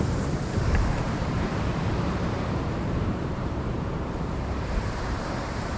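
Surf washing on the beach, with wind buffeting the microphone; the wash eases off slowly.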